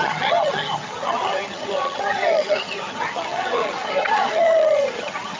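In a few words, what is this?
voices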